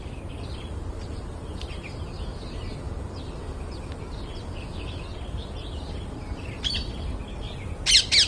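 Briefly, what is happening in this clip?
Parakeets calling over a steady low rumble.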